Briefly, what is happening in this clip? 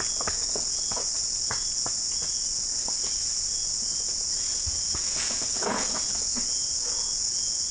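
Steady high-pitched drone of tropical insects.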